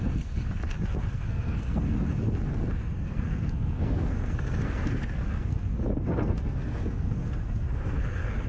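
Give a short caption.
Wind rushing over the mic of a body- or helmet-mounted camera on a fast downhill mountain-bike run, over the tyres rolling on a dirt trail.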